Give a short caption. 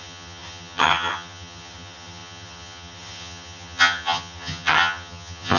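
Kitchenware being handled and set down on the counter by the sink: a string of sharp knocks and clatters.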